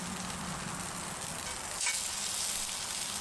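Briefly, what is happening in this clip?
Wood duck breast sizzling in hot olive oil and butter in a cast iron skillet: a steady frying hiss.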